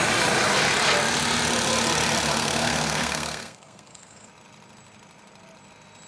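Loud rushing noise of a radio-control model jet's turbine engine. It cuts off suddenly about three and a half seconds in, leaving a much quieter background with a faint, steady high whine.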